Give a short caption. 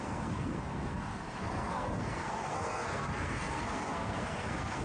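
ALCO S4 diesel switcher locomotive running with its train, a steady low engine rumble.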